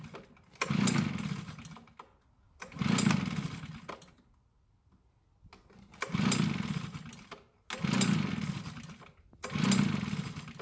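Echo PB-770T backpack blower being pull-started: six pulls on the recoil starter, each a short burst of the two-stroke engine turning over and fading away, with a pause of about two seconds midway. The engine does not stay running.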